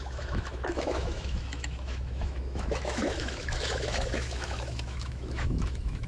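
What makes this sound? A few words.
fish splashing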